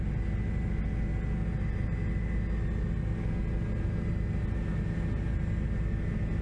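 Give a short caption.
Helicopter engine and rotor running steadily in flight, heard from inside the cabin: a loud, constant low rumble with a steady high whine over it.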